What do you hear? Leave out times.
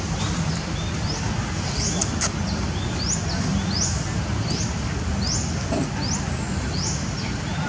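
Outdoor ambience.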